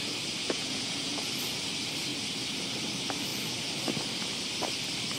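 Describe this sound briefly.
Steady high-pitched drone of a summer insect chorus, with a few faint clicks.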